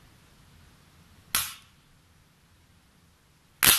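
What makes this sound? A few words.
magnet balls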